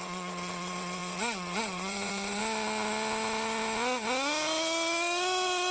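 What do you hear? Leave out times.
Traxxas Slash Nitro RC truck's small two-stroke nitro engine, breathing through an aluminum R.O.A.R. resonator tuned pipe.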